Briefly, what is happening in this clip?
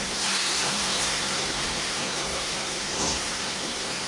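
Steady hissing and crackling of a laptop burning and smoking under glowing molten lava.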